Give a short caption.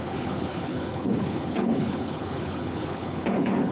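Hammer blows on the steel bucket pin of a Hitachi EX200 excavator during a bucket change: about a dozen sharp metal strikes in irregular clusters.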